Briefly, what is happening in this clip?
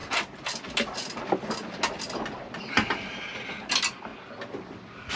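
Irregular clattering: many quick clicks and knocks of hard objects.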